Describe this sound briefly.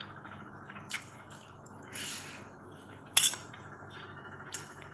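Metal fork and spoon clicking and scraping against rice in a foam takeaway container.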